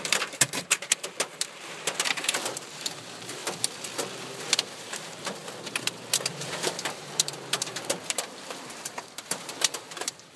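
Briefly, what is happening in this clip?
Hail pelting the roof and windshield of a Toyota Tacoma pickup, heard from inside the cab.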